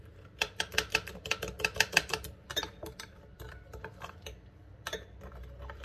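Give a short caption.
Metal spoon clicking against a ceramic bowl while stirring pink powdered-sugar glaze.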